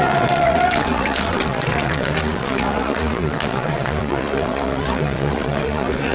Stadt-Mitte, Düsseldorf, Deutschland - Düsseldorf. Theodor Körner Street, City Marathon
In the city center during the annual city marathon. The sounds of passengers speaking and encouraging the runners at the street which is blocked for the city. Nearby at the street a group of drummers playing.
soundmap nrw - topographic field recordings, social ambiences and art places
Nordrhein-Westfalen, Deutschland, European Union, 28 April 2013